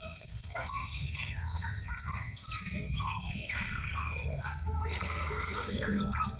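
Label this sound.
pouring water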